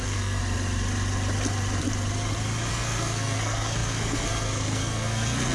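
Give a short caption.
Motorcycle engine running steadily, with the revs rising and falling a couple of times.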